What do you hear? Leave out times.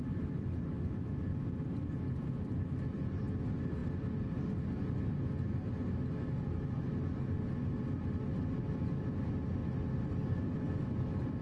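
Airbus A350-900 cabin noise while taxiing: a steady low rumble from the Rolls-Royce Trent XWB engines at idle.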